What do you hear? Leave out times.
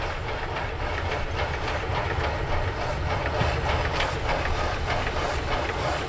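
1919 Krauss steam locomotive No. 92.2271 working a short train toward the listener, chuffing, with its wheels clattering on the rails.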